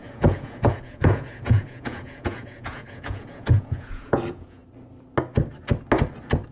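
Chef's knife chopping fresh dill on a wooden cutting board: a quick, irregular run of sharp knocks of the blade striking the board, several a second, with a brief pause a little past the middle.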